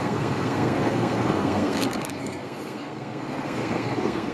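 Boat engine running slowly while coming in to dock, a steady low rumble. A few sharp clicks come about two seconds in, after which the sound turns quieter.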